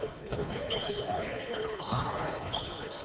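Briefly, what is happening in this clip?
Live basketball court sound: a ball bouncing on the hardwood, a few short high-pitched sneaker squeaks and faint voices of players echoing in the hall.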